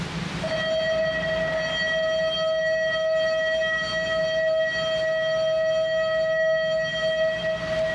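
A long, steady tone with a row of overtones starts about half a second in and holds at one pitch, over the steady running noise of a sightseeing boat's engine and the water.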